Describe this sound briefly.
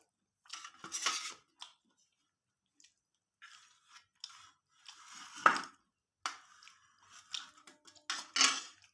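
Eating at a steel plate: chewing.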